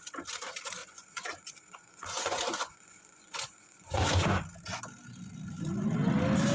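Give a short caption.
Aluminium foil crinkling and metal tongs clicking against the air fryer basket as lamb is turned, with a couple of sharp knocks.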